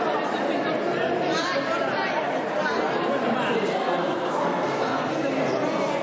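Many people talking at once in a large hall: overlapping, indistinct conversation chatter at a steady level, with no single voice standing out.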